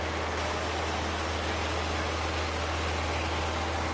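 Cessna light aircraft's piston engine and propeller running steadily on the ground, a loud constant drone with a deep hum, heard from inside the cabin.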